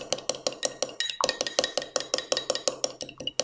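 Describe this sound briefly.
A metal utensil briskly beating a Dijon mustard, agave syrup and oil dressing in a small glass.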